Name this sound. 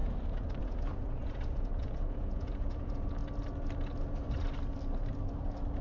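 vehicle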